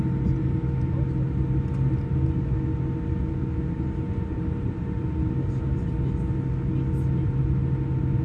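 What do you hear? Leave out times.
Boeing 787 airliner's jet engines and cabin air heard from inside the cabin as a steady low hum with a few constant tones while the aircraft taxis slowly.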